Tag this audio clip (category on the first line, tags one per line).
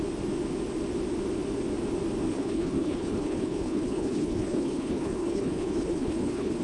Soundscapes > Nature
artistic-intervention
sound-installation
raspberry-pi
nature
weather-data
field-recording
natural-soundscape
alice-holt-forest
soundscape
phenological-recording
Dendrophone
data-to-sound
modified-soundscape